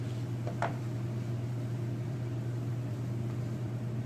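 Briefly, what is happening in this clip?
A steady low mechanical hum, like a kitchen fan or appliance motor, runs throughout.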